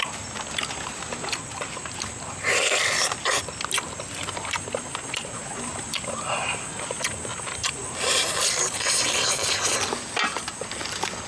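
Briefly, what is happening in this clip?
Whole roasted duck being torn apart by hand and eaten: the crisp skin crackles and the meat tears, with many scattered sharp clicks and several short rustling bursts of tearing.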